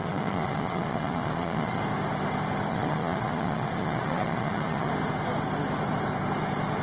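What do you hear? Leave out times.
Fire engine's diesel engine running steadily, a constant low drone.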